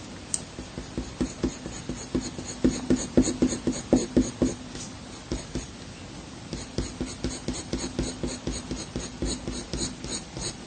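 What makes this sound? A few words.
coloured pencil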